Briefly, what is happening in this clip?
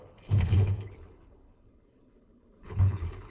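Large RC monster truck crashing and tumbling on grass.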